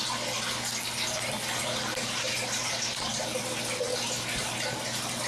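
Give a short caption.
Water splashing and trickling steadily in a fish tank, as from an aquarium filter's outflow, over a steady low hum.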